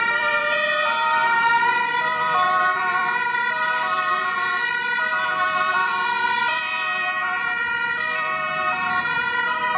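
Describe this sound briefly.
Several emergency-vehicle sirens sound at once, each alternating between two pitches, overlapping out of step as a convoy drives off.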